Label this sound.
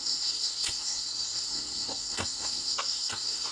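spade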